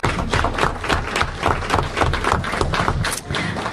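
Audience applauding, many hands clapping steadily, stopping at about four seconds.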